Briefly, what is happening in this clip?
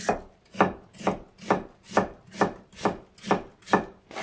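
Kitchen knife chopping on a cutting board. It starts with light taps.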